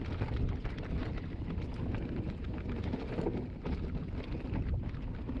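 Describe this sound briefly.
Mountain bike riding over a rough trail: wind rushing on the microphone mixed with a constant clatter from tyres and bike.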